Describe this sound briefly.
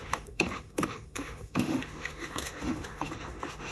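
Wire whisk stirring a thick, wet paste of roasted corn flour, water and milk in a bowl.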